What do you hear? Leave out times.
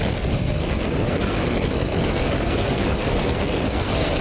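Steady wind rushing over the microphone of a camera mounted on a hang glider in flight, a loud, even rumble that doesn't let up.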